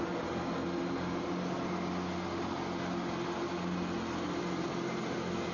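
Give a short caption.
Class 158 diesel multiple units' underfloor diesel engines running as trains pull out.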